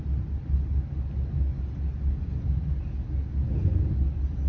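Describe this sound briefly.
Low, steady rumble of a train on the move.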